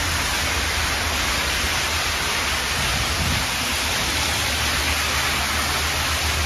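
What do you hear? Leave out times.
Fountain jets splashing steadily into a tiled basin, an even rushing water noise with a low rumble underneath.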